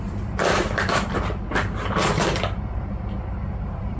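Crinkling plastic rustle of a wet-wipe pack as a wipe is pulled out and unfolded: several short crinkly bursts over about two seconds.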